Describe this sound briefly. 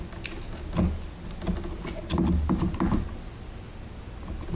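Scattered small clicks and taps of a coated wire rudder cable and fingers working against a kayak's plastic deck cover plate.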